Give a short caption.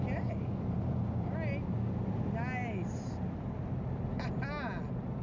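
Steady low rumble of a car's engine and tyres heard from inside the moving car as it drives out of a road tunnel. A few short voice exclamations sound over it.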